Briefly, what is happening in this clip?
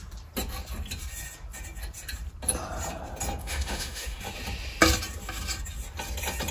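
Small metal clicks, clinks and scraping as a thermocouple's spring clip is worked into place on a patio heater's sheet-metal burner head, with a few sharper clicks scattered through.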